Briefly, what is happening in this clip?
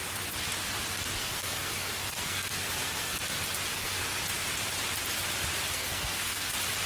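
Steady heavy rain falling on grass and foliage.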